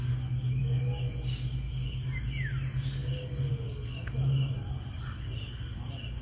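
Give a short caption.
Riverside ambience.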